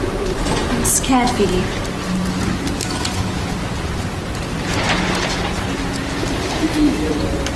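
A bird's short falling call about a second in, over a steady low background hum.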